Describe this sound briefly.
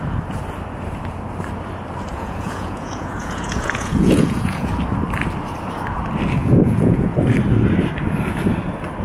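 Footsteps walking along a wet asphalt path, with irregular soft steps and scrapes over steady outdoor background noise and a few louder low thuds.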